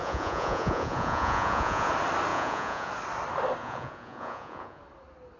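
Dog grooming blaster (high-velocity dryer) blowing air out of its hose. It is switched off about three seconds in, and the motor's whine falls as it spins down.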